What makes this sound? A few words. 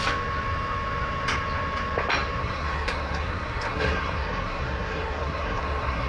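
arc welder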